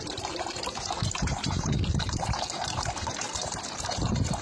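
A thin stream of water from a small pump's outlet tube pouring into a partly filled plastic bucket, splashing and trickling steadily. Uneven low rumbles swell about one and a half seconds in and again near the end.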